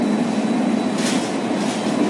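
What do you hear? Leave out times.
Express train's passenger coaches rolling through a station at speed without stopping, a steady loud rumble of wheels on rail.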